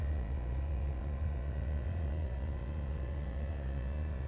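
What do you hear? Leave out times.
Airbus A319 cabin noise in the climb after take-off: steady jet-engine and airflow drone heard from inside the cabin, a deep rumble with a few steady whining tones above it.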